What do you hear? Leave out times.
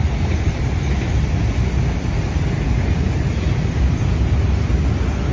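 Steady outdoor background rumble: a continuous low-pitched noise with a hiss above it and no distinct events.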